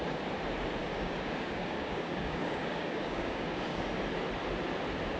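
River water running steadily: an even, unbroken rush.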